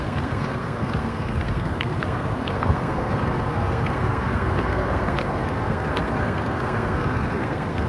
Rua da Praia, Pinhão, Portugal - Noite, chuva - Rua da Praia, Pinhão, Portugal
Noite, chuva - Rua da Praia, Pinhão, Portugal Mapa Sonoro do Rio Douro. Night and rain in Pinhao, Portugal. Douro River Sound Map
19 February 2014